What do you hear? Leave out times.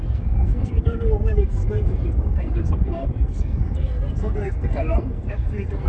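Cabin noise of a Toyota safari van driving on a dirt track.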